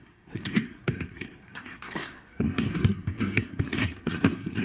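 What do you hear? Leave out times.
Double-sided tape being peeled and pressed down by hand.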